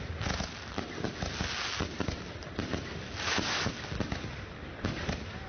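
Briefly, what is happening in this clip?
Consumer 200-gram firework cakes firing in a dense barrage.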